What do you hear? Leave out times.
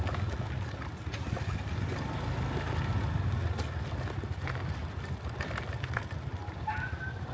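A low rumble of passing motor traffic that rises and falls several times, with scattered clicks and knocks.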